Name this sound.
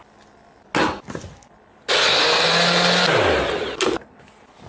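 blender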